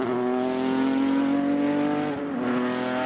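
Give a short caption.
Racing car engine accelerating hard, its pitch climbing.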